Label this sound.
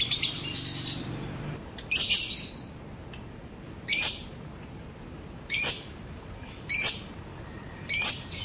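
lovebird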